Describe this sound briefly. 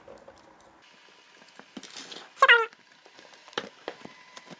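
Hands fitting large rubber RC monster-truck wheels onto their hubs and tightening them with a small wrench: scattered light clicks, taps and rattles of plastic and metal parts.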